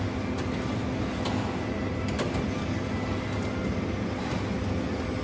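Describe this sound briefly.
Steady mechanical hum from kitchen equipment, with a few faint light ticks as a long doner knife slices beef from the upright doner cone.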